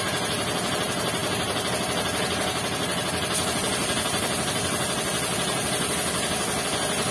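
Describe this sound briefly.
Steady machine hum with an even hiss, unchanging throughout.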